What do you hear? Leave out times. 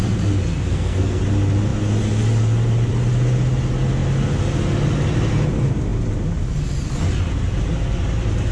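The 6.2-litre Detroit Diesel V8 of a 1985 GMC 3500, heard from inside the cab while driving. The engine note climbs and drops back a few times as the truck pulls through the gears, over steady road noise.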